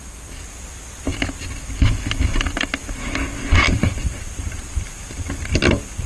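Irregular low wind rumble and scattered knocks and rustles on a helmet-mounted camera's microphone, with a sharp knock about one and a half seconds in and further clusters of clicks near four and six seconds.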